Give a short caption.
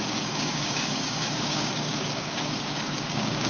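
Kobe beef steak sizzling on a steel teppanyaki griddle, a steady frying hiss, with two sharp metal clinks on the plate.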